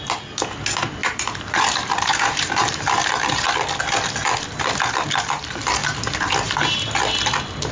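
Steel spoon scraping and clinking against a stainless-steel strainer while mashing soft boiled black grapes to press out their juice and pulp, in many quick irregular strokes.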